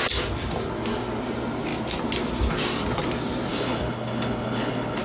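Rottweiler puppy wriggling and pawing against the sides of an empty acrylic bathtub: one short, sharp scuff just after the start, then faint scuffling over a low steady hum.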